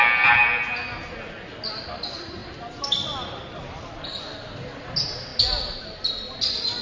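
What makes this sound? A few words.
scoreboard horn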